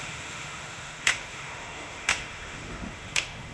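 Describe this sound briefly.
Steady rain falling.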